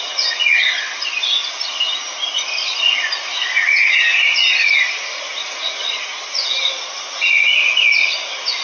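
Birds chirping: many short high chirps, whistles and trills overlapping, some notes sliding downward in pitch.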